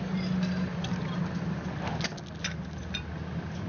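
A vehicle engine running steadily, with a few sharp metallic clinks and rattles between about two and three seconds in.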